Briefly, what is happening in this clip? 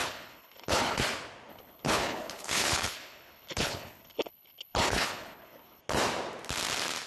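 Wild Stallion 9-shot consumer fireworks cake firing.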